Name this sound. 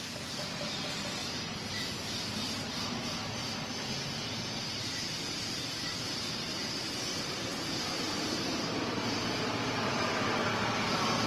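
road traffic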